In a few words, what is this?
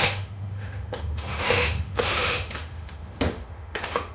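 impact driver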